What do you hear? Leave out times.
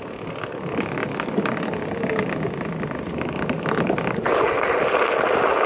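Onewheel Pint X rolling along a wooden boardwalk and gravel trail: steady tyre and ride noise with many quick clicks and rattles.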